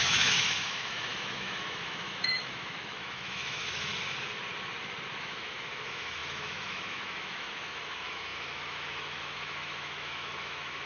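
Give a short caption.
Sharp metallic clinks of steel tools against the final-drive gear and axle nut of a Kubota L1-185 tractor's rear axle.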